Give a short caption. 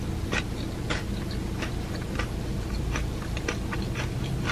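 A person chewing a bite of breaded fried shrimp, with many small crunches and mouth clicks over a steady low background hum.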